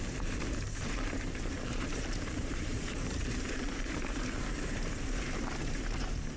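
Mountain bike riding a dry dirt singletrack: tyres rolling and crunching over dirt and leaf litter, with a steady rush of wind on the bike-mounted camera's microphone and a few small clicks and rattles.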